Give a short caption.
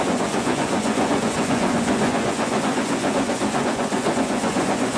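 Steam locomotive hauling its train, heard from a carriage window close behind the engine: a steady mix of exhaust chuffing, steam hissing and the clatter of wheels on the rails, with no let-up.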